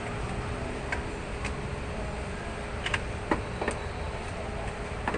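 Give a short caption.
Steady supermarket background noise with a faint hum, broken by a handful of short sharp clicks and knocks.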